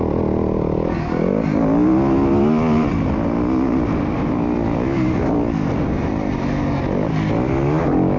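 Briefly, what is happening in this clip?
Dirt bike engine close to the microphone, its pitch climbing and dropping back again and again as the throttle is opened and closed on a motocross track.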